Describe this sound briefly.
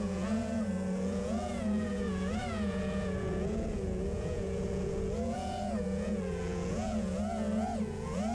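Quadcopter's electric motors and propellers whining, their pitch constantly wavering up and down as the throttle changes in flight.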